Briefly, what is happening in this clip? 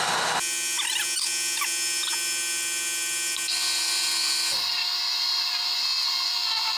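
Powermatic 3520B wood lathe running while the spinning resin-and-wood piece is smoothed, a steady hiss of abrasive or tool on the work.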